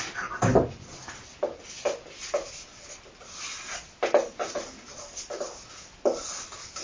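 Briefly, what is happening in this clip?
A spoon stirring thick buckwheat batter in a stainless steel mixing bowl, scraping and knocking against the bowl in irregular strokes.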